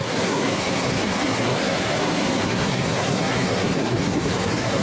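Loud, steady rushing noise, starting abruptly just after a brief gap.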